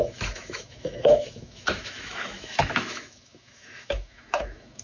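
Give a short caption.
Plastic soap-making containers being handled on a stone countertop.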